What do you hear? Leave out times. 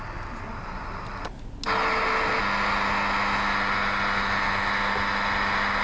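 Shortwave receiver in SSB mode giving out steady hiss with faint whistles.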